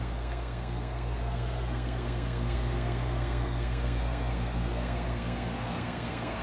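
A steady low mechanical hum, even and unbroken.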